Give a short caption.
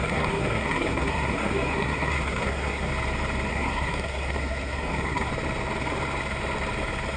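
Helicopter in flight heard from inside the cabin: the engine and rotor run as a steady drone, several fixed tones over a constant rushing hiss.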